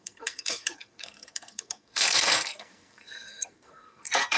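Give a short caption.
Small clicks and taps of plastic parts and tiny screws being handled while a battery-powered plastic toy train engine is taken apart with screwdrivers.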